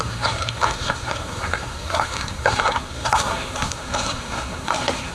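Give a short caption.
Doberman chewing and crunching raw meat and bone, with irregular wet crunches and sharp cracks, two of them much louder than the rest.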